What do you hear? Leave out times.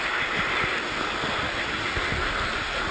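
Steady rushing noise of wind on the microphone and tyres rolling over snow-covered lake ice while a loaded touring bicycle is ridden.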